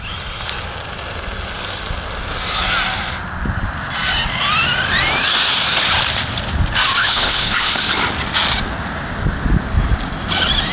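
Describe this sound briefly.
Electric motor of an HPI Savage Flux HP RC truck whining in rising sweeps as it accelerates, several times. Between the sweeps come loud hissing bursts of the tyres scrabbling and spraying gravel.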